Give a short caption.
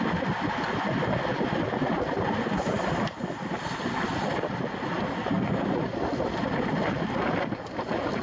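Steady wind rush buffeting the microphone of a camera on a road bike riding at about 21 to 27 mph, mixed with the rumble of tyres on the road.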